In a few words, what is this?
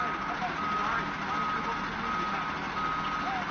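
backup alarm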